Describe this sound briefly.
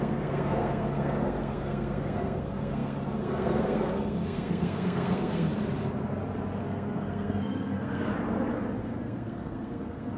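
Diesel railcar pulling into the station: its engine running and changing pitch as it comes in and stops, with the rumble of wheels on the rails.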